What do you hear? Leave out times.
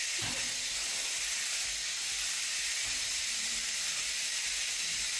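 Remote-control stunt car driving on a marble floor: a steady whirring hiss from its electric motors and wheels.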